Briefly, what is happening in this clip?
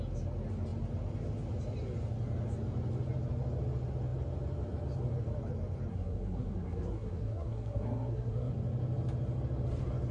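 Volvo B9TL double-decker bus's six-cylinder diesel with Voith automatic gearbox, heard from inside the upper deck as the bus drives along.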